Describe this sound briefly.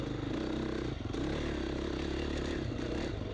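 Husqvarna enduro dirt bike engine running under load, its revs rising and falling continuously as the rider throttles along tight, rooty single track.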